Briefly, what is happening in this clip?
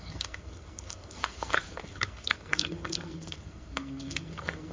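Pug chewing and gnawing at a cloth, its teeth and mouth making a quiet string of small, irregular clicks and crunches.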